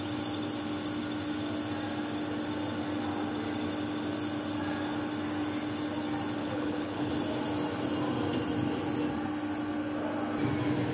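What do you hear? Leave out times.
Metal lathe turning a metal knob.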